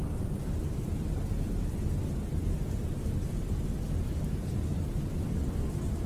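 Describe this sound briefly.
Thunderstorm ambience: steady rain over a continuous low rumble of thunder.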